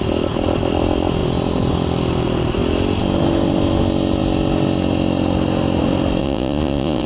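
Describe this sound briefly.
Honda CRF100F dirt bike's small single-cylinder four-stroke engine running under way, its pitch rising and falling as the throttle is worked.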